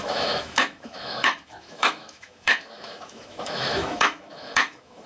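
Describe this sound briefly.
Cleaver chopping raw chicken on a round wooden chopping block: about ten sharp chops coming in short runs.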